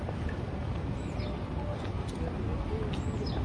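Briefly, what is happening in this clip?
Traditional street-market ambience: a steady low background hubbub, with a few faint high chirps falling in pitch now and then.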